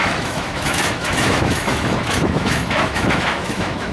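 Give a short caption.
Vintage railway carriage rolling slowly along the rails, with a steady rumble and irregular clanks and knocks from the wheels and couplings.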